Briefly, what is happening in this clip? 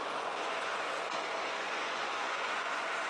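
Jet engines of a Boeing 737 airliner on landing approach.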